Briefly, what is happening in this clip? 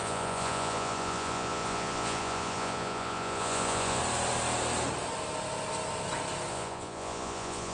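Richpeace automatic sewing machines running: a steady mechanical din with a motor whine.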